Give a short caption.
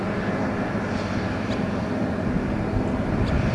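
An engine running at a steady pitch, a constant low drone over a wash of background noise.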